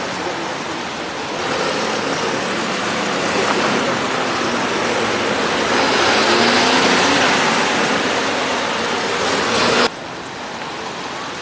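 Steady rushing noise with no clear pitch. It rises in level about a second in and drops off abruptly near the end.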